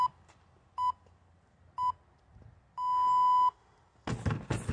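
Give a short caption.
Strikes thudding against a foam-wrapped freestanding heavy bag in short clusters.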